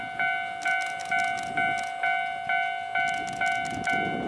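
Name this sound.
level crossing bell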